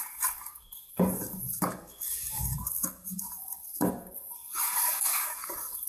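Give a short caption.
Hands kneading a maida dough in a stainless steel bowl: irregular knocks and clinks as the dough and hands strike the metal bowl, with softer rubbing noises between.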